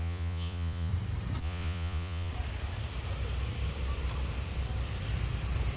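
Steady street noise: a low traffic rumble with a background hiss, briefly cut off about one and a half seconds in.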